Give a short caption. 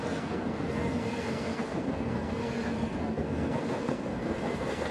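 BNSF freight train of empty intermodal well cars (a 'bare table' train) passing close at speed: continuous loud steel wheel-on-rail noise with a steady low ringing hum and a regular clickety-clack of wheels over the rail joints.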